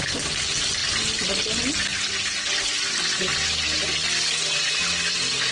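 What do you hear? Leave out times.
Marinated, coated chicken pieces deep-frying in oil on high heat, a dense steady sizzle.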